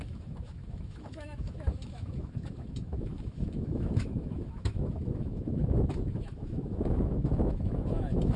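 Wind buffeting the microphone: a steady low rumble that grows louder about halfway through. Muffled voices come through now and then, along with a few sharp knocks.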